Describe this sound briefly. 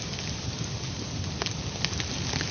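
Sleety snow pattering on nylon shelter fabric.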